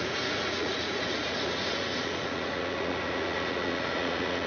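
Steady mechanical drone of running machinery, with several steady whining tones held over it and no change in level.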